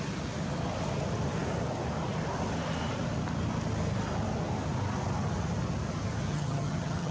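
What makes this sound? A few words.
background noise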